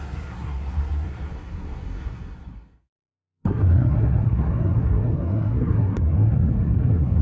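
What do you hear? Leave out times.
Road noise inside a moving car.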